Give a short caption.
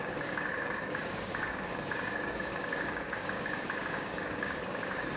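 Compressed-air paint spray gun in use, a steady hiss with a steady high tone in it, over a mechanical hum.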